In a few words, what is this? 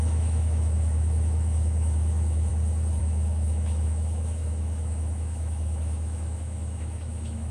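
car engine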